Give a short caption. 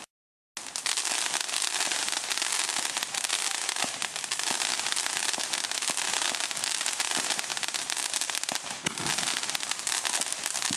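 Backyard consumer fireworks crackling and popping almost without a break, many sharp reports running together. After a cut, a run of about six short, high, falling whistles sounds over scattered pops.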